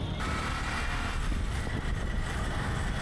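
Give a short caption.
City street traffic heard through a DJI Action 4's built-in microphones: a steady low rumble of engines and wind.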